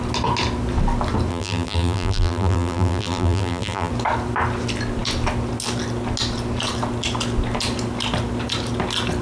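Mouth sounds of eating canned chili: chewing and lip smacking heard as a string of short irregular clicks, about one or two a second, over a steady low electrical hum.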